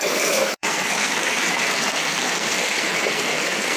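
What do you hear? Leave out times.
Shallow stream water flowing steadily through and around a gold sluice set in the current, with a couple of brief knocks.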